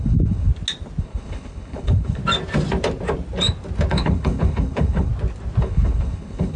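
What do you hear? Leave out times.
Footsteps crunching in fresh snow and clothing rustling, with scattered sharp metallic clicks and clinks as someone climbs onto an MTS-52 tractor.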